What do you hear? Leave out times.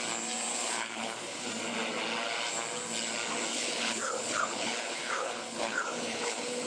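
JR Forza 450 electric RC helicopter, driven by a 3,500 kV JR motor, in flight: a steady high motor and gear whine over the swish of the main rotor. The pitch rises and falls as it manoeuvres.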